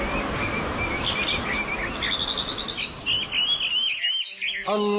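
Birds chirping in short repeated calls over a soft wash of ambient noise, dying away about four seconds in. Near the end, a voice begins a chanted recitation.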